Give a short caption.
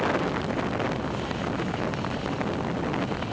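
Steady rush of wind over the microphone of a camera carried on a moving track bike, the noise of riding at speed around a wooden velodrome.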